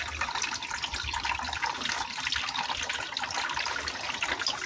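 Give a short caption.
Garden hose with a spray nozzle watering soil in planters: a steady spray and splash of water.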